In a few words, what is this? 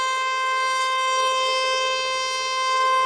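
siren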